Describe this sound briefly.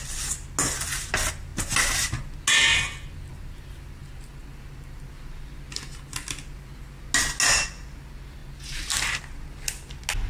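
Irregular light taps and clicks mixed with short papery rustles, from balls of cookie dough being set down on a parchment-lined baking tray. A few of the rustles are louder.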